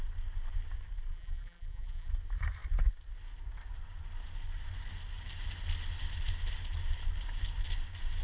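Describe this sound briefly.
Wind buffeting the microphone of a mountain bike rider's camera during a fast downhill descent, with knocks and rattles from the bike on the rough forest trail.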